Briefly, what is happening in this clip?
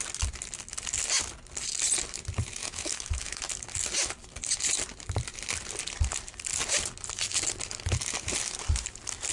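Foil wrappers of 2015 Topps Valor football card packs being torn open and crinkled by hand, in quick, irregular bursts.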